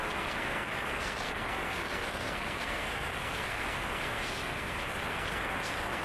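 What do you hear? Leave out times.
Steady wind and road rush on the microphone of a moving motorcycle, with no engine note standing out.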